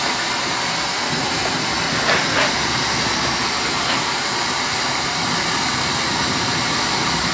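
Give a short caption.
Lampworking bench torch flame hissing steadily.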